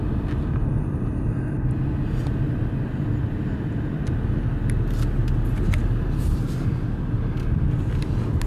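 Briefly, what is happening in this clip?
Steady low rumble of a car's engine and cabin noise, heard from inside the car.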